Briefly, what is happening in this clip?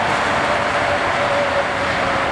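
Steady drone of idling vehicle engines.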